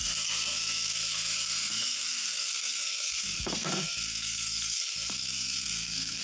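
Flatbread frying in a thin film of very hot oil in a pot, a steady sizzle. A spoon moves the bread around at first, and there is a brief knock about three and a half seconds in.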